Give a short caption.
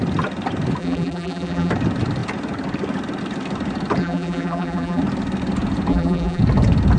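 Small boat's outboard motor idling as a faint steady hum, under irregular gusts of wind buffeting the microphone.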